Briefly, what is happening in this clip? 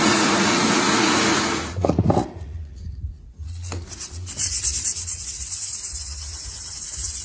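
Small benchtop belt sander running while a steel folding-knife part is held against the belt, a steady grinding hiss with a faint hum.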